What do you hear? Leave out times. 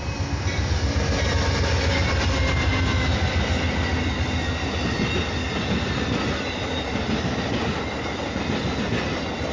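Amtrak Northeast Regional passenger train passing close by behind a GE Genesis diesel locomotive.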